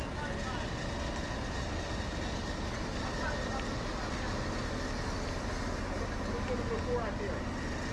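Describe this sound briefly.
A large engine running steadily, a continuous low rumble, with indistinct voices under it.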